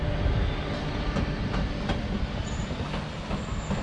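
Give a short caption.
A lone electric locomotive rolling past along the station track.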